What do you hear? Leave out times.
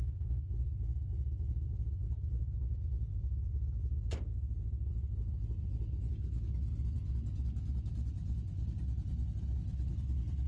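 Twin-turbo LS3 V8 of a 1971 Chevelle idling with a steady deep rumble.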